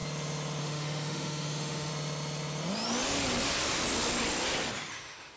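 Diesel drag truck engine held at a steady raised rpm, then launching about two and a half seconds in: the pitch climbs, a high whistle rises with it, and the sound grows loudest before fading away over the last second.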